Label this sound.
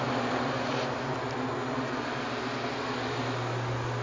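exhaust fan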